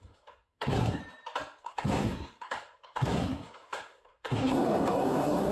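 Stihl 038 two-stroke chainsaw being pull-started cold on choke: three pulls of the starter rope about a second apart, then the engine catches about four and a half seconds in and keeps running steadily. The hard cold start is, to the owner, the sign of a lean low-speed jet or choke circuit.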